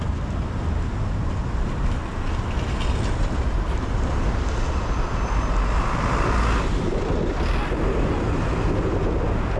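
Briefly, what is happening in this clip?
City street traffic in rain: a steady low rumble of vehicles over the hiss of rain and wet roads, with passing vehicles swelling louder a couple of times.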